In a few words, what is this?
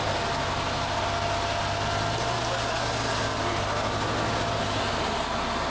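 jeep engine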